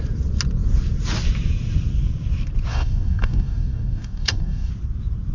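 Low, steady wind rumble on the microphone, with a few sharp clicks scattered through it.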